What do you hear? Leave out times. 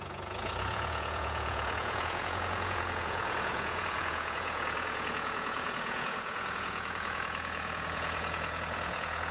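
1974 Case 580B Construction King's four-cylinder diesel engine running steadily.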